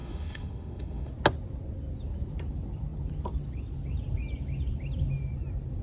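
Small birds chirping in short, quick calls over a low steady rumble, with one sharp click about one and a half seconds in.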